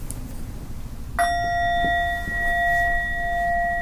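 A meditation bell is struck once about one and a half seconds in and rings on steadily with a clear, pure tone.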